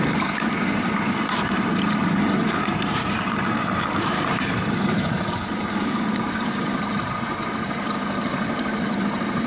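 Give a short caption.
Boat motor running steadily at trolling speed, with water splashing and lapping at the hull.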